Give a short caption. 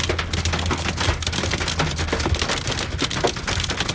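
Hailstones and heavy rain pelting a car's roof and windshield, heard from inside the cabin: a dense, steady clatter of many small impacts over the low hum of the moving car.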